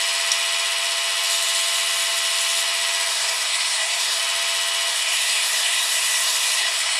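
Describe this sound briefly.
Electric scroll saw running steadily as it cuts balsa wood booms to length.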